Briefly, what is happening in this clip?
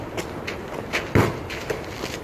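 Basketball bouncing on a concrete driveway.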